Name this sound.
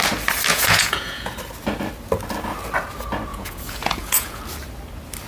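coffee bag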